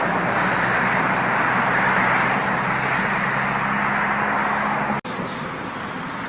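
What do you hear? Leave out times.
Highway traffic going by.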